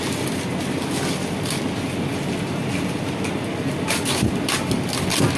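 Clear plastic wrapping rustling as a boxed barcode printer is handled inside it, with a cluster of sharp crinkles and crackles from about three and a half to five seconds in.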